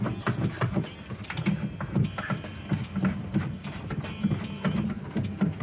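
Screwdriver driving screws into a refrigerator's plastic temperature-control housing: a run of short clicks and knocks as the screws are turned and the plastic is pressed into place, over a low continuous background murmur.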